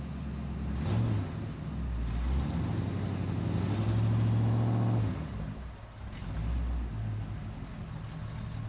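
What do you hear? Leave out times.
Toy tractor running, a steady low motor hum that swells and fades several times.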